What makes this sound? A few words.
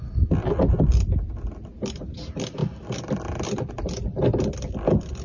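ratchet spanner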